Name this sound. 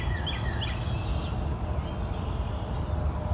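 songbird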